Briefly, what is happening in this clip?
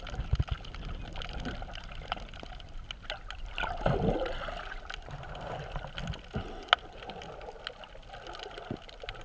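Water heard underwater through a GoPro's waterproof housing: a steady muffled wash with gurgling and a few low surges. A few sharp single clicks stand out.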